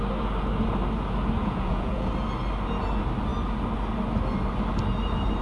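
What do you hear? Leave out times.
Steady road and tyre noise of a car cruising at highway speed, heard from inside the cabin as an even low rumble.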